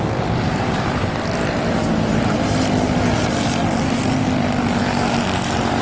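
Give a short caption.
Engines of small race cars running laps on an oval, their pitch rising and falling again and again as the cars throttle through the turns and pass.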